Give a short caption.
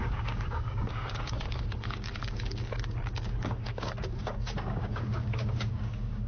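Hunting hounds panting rapidly in a metal dog box on a pickup, worn out after a chase and a fight with a coyote. The truck's engine runs underneath, with scattered clicks and rattles.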